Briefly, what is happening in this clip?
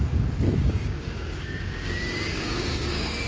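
A double-decker bus's engine runs as it drives up and turns.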